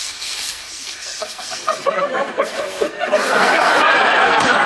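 Studio audience laughing: it starts faintly and swells into loud, sustained laughter about three seconds in.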